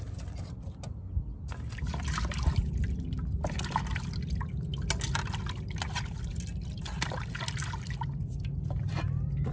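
Liquid trickling and dribbling, with many small splashes and ticks, over a steady low hum.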